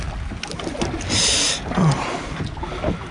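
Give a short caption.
Wind rumbling on the microphone and water slapping against a small boat's hull at sea.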